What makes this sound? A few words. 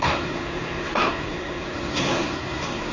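human voice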